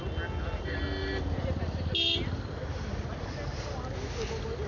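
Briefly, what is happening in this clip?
A steady low rumble of cars moving slowly through a dirt car park, with faint distant voices.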